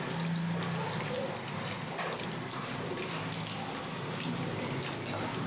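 Hot cooking oil sizzling and crackling in a frying pan, with many small pops and one sharper pop about one and a half seconds in. A low steady hum runs underneath.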